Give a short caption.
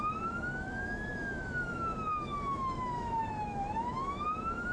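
Police car siren wailing in a slow, even rise-and-fall, about seven cycles, each rising quickly and falling more slowly. Heard from inside a moving car, with steady road and engine noise underneath.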